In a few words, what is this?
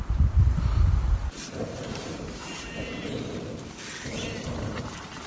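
sheep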